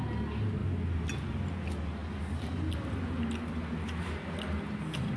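Steady low rumble of a motor vehicle engine running, with scattered small clicks and smacks of a man eating rice and chicken with his fingers.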